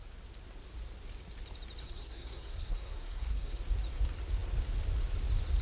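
Outdoor ambience: a steady low rumble that grows louder, with a short, rapid high-pitched trill about two seconds in.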